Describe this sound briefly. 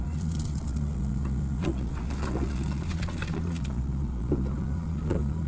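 Case 770 backhoe loader's diesel engine running steadily as its backhoe bucket digs into stony earth and tips it into a tractor trolley, with scattered clatters and knocks of rocks and soil.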